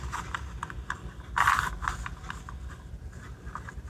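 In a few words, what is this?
puzzle cube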